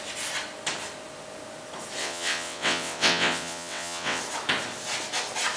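Chalk writing on a chalkboard: a faint string of short, irregular taps and scrapes as the chalk strokes out letters.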